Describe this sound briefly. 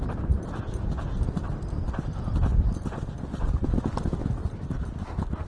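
Horse galloping on turf, its hoofbeats in a fast, steady rhythm, heard from the saddle with heavy wind noise on the microphone.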